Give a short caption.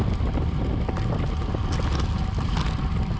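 Steady wind and road noise picked up by a camera mounted on a racing bicycle at race speed, with a faint steady high tone and scattered light clicks.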